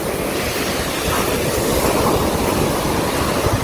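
Sea waves breaking and washing up a gravel-and-pebble beach, a steady surf that swells a little in the middle, with a low rumble of wind on the microphone.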